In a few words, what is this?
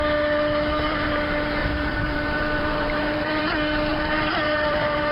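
RC boat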